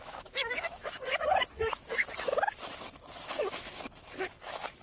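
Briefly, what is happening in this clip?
A baby babbling and squealing in short calls that rise and fall in pitch, with the crackle of crumpled wrapping paper in between.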